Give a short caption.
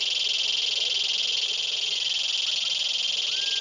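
Night chorus of insects and frogs.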